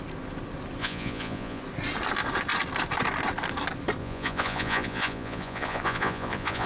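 A monkey handling her zippered pocketbook: small jingling clicks and rattles from the zipper pulls and the contents. They grow busier about one and a half seconds in, with one sharper click around the middle.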